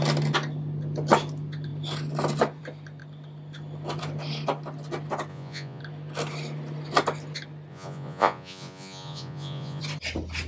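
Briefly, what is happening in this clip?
Hand chisel paring wood: a series of short scraping cuts, several in quick succession at times.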